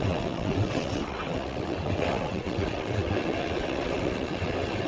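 Passenger train running at speed: a steady rumble and rattle of wheels on the rails, with a few faint clicks.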